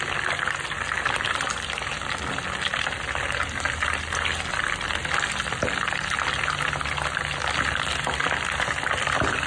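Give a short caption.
Catfish frying in hot oil in a pan, the oil sizzling with a dense crackle.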